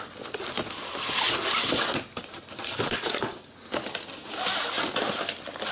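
Glossy plastic firework packaging crinkling and tearing as it is pulled open by hand, with tape being pulled off its side. There are many small clicks throughout and a brief lull just before the end.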